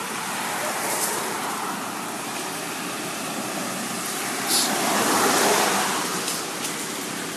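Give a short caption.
A motor vehicle passing on a nearby road.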